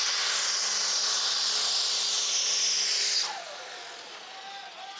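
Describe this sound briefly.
Diesel pickup truck at full throttle pulling a weight-transfer sled. The engine is held at high, steady revs under load.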